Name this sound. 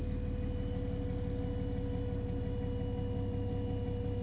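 tow truck wheel lift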